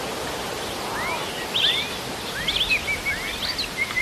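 Wild birds calling: a scattering of short upward-sweeping whistles and quick chirps from about a second in, over a steady outdoor background hiss.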